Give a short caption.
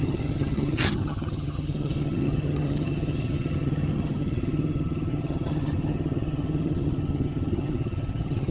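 Enduro motorcycle engine running continuously while riding off-road, its pitch repeatedly rising and falling with the throttle.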